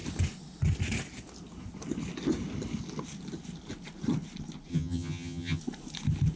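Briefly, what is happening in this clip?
Two Welsh corgis chewing and licking from a small ceramic bowl, with irregular clicks and a few louder thumps.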